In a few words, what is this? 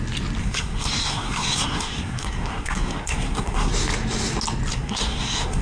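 chewing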